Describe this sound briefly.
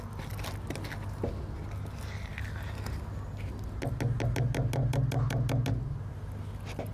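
Metal spoon stirring henna paste in a bowl, with scattered small clicks.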